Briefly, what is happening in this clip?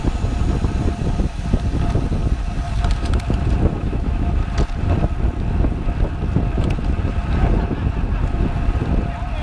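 Steady wind rush over an action camera's microphone and tyre noise from a road bike riding fast on asphalt, with a few short knocks scattered through it.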